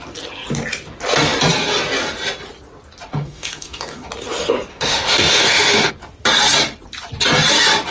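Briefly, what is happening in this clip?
Irregular scrapes and clinks of spoons on metal plates, mixed with chewing and other eating sounds, as rice and curry are eaten.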